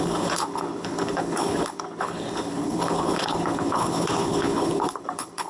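Scattered light plastic clicks and taps from the instrument cluster's plastic housing and gauge face being handled and pressed together, with a quick cluster of clicks near the end, over a steady low hum.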